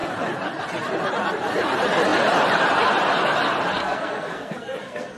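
Studio audience laughing, swelling to a peak about three seconds in and then dying away.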